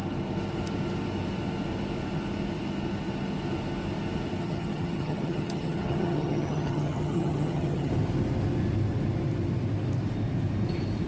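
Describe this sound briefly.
Boeing 737-800's CFM56-7B jet engines and airframe, heard from inside the cabin over the wing as the airliner taxis on the runway.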